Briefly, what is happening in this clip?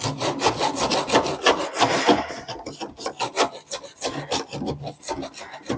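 Hand file rasping back and forth on the edge of a freshly cut 57 mm hole in a plastic 110 mm soil stack pipe, deburring it after the hole cutter.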